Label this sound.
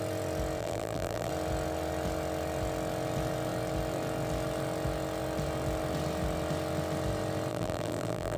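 motor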